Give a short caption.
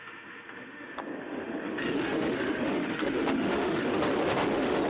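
Wind rushing over the camera microphone.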